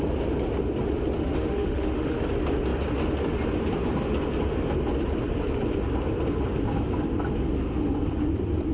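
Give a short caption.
Narrow-gauge Kurobe Gorge Railway train running along the track, heard from an open-sided passenger car: a steady, loud rumble and rattle of wheels on rails.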